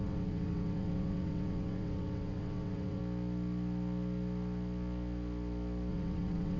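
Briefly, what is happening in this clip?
Steady electrical mains hum with many overtones, running unchanged on the recording's audio feed.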